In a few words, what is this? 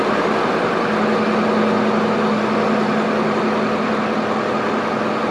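engine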